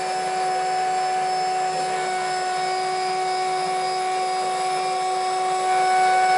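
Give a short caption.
CNC engraving spindle running at a steady high whine while a carbide D-bit cuts into 2-ply ABS label stock, with the scratchy hiss of the cut underneath.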